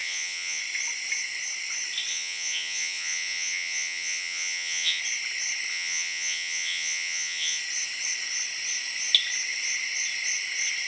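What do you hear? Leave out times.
Night chorus of tropical rainforest insects: several steady, high-pitched trills, one of them a fast pulsing buzz.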